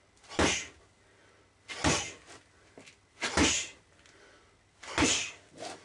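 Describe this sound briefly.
Punches landing on a leather focus mitt.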